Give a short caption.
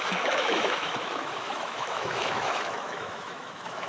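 Sea surf washing over a rocky shore.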